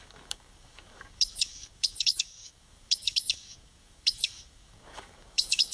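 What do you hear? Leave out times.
Woodcock call blown in sharp, high, squeaky chirps imitating woodcocks, to lure a roding woodcock flying past.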